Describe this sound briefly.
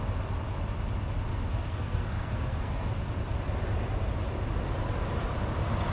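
Boat engine running steadily at low speed: a continuous low rumble with a hiss over it.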